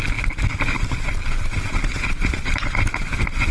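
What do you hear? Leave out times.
Mountain bike riding down a rocky trail, heard through an action camera: wind rumbling on the microphone, with the tyres and bike rattling and knocking over rocks.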